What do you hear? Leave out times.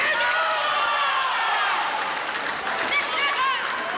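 Kendo fencers' long, drawn-out kiai shouts, broken by sharp knocks from bamboo shinai strikes and stamping feet on the wooden floor.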